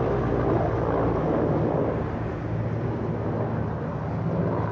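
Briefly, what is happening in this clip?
A low-flying firefighting airplane's engines droning steadily overhead.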